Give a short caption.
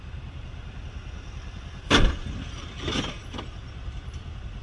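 Motorcycle engine idling low in stopped traffic.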